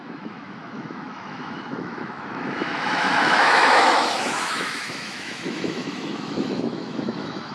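A car passes close by on the road, its tyre and engine noise swelling to a peak about three and a half seconds in and fading away. Underneath, a low rumble of wind on the microphone and a distant lorry.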